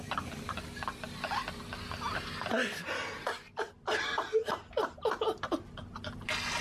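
Stifled giggling and snickering in short bursts, with a steady hiss starting near the end.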